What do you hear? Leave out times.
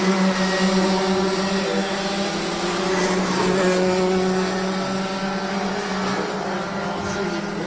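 Several Rotax Max 125cc single-cylinder two-stroke kart engines running at racing speed as karts lap the circuit, a steady high buzz whose pitch rises and falls slowly.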